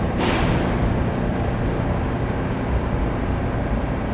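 New York City subway train (L line) standing at a station, its equipment giving a steady low rumble. A burst of hissing comes about half a second in and fades over about a second, and a shorter one comes near the end.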